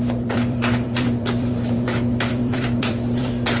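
Tarot deck being shuffled by hand: a quick, irregular run of card taps and slaps, about three to four a second, over a steady low hum.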